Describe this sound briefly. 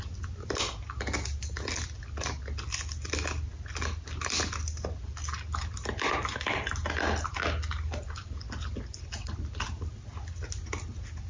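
A dog chewing and crunching on a rawhide bone.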